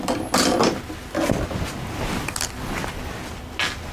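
Gloved hands handling compost and small plastic pots: a few short rustles and scrapes, with a soft knock about one and a half seconds in.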